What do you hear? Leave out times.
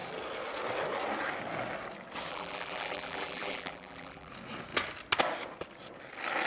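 Skateboard wheels rolling on asphalt, broken by two pairs of sharp clacks from the board striking the ground.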